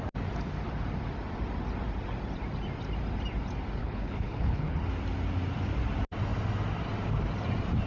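Wind buffeting the microphone over outdoor street ambience, a steady low noise that cuts out for an instant twice.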